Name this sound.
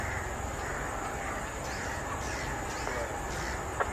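train, bird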